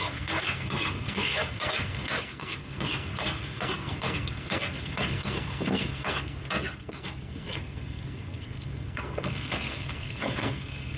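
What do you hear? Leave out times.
Garlic sizzling in hot oil in a metal wok while a metal spatula scrapes and taps the pan in quick, repeated strokes.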